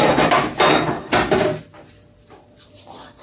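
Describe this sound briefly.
A plastic measuring scoop knocks and clatters against a ceramic mixing bowl as the last of the dry ingredients is emptied in.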